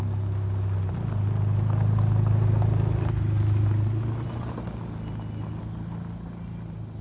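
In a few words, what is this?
engine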